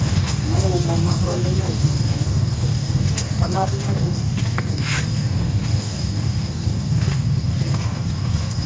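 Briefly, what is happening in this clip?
A steady low rumble with faint voices a few times and a thin, steady high-pitched whine, plus a few light clicks.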